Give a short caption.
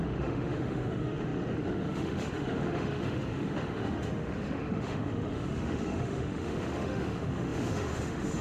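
New York City subway 4 express train running at speed through the tunnel: a loud, steady rumble and clatter of wheels on rails.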